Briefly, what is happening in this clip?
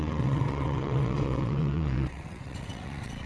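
Car-wash pressure-washer pump motor running with a steady low hum after the spray stops.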